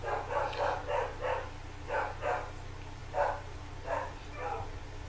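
A dog barking repeatedly: about a dozen short barks in quick, irregular succession.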